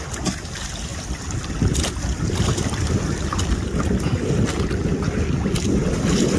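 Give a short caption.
Water churning and splashing inside a netted pen, with wind buffeting the microphone.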